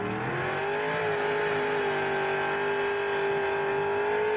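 Lifted Ford Super Duty mud truck on tractor-tread tires revving hard while spinning through deep mud: the engine climbs in pitch over the first second, then holds high and steady at full throttle.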